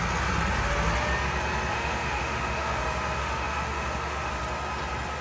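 Massey Ferguson 385 tractors' diesel engines working hard under load while pushing a heavy loaded sugarcane trolley backwards: a steady deep engine rumble with a steady whine over it, growing louder in the first second.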